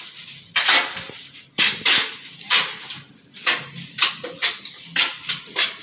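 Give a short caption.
A steel trowel scraping and knocking as cement mortar is spread onto the back of a ceramic tile.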